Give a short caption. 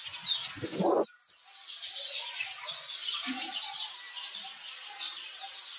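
Many small birds chirping and twittering in a steady chorus.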